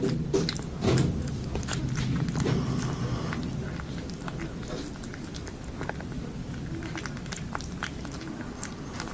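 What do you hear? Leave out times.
Two kittens eating soft weaning food from ceramic bowls: faint chewing and mouth sounds with many small scattered clicks.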